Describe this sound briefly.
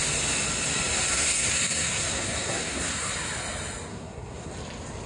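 Water hissing from a hose spraying over a tiled floor.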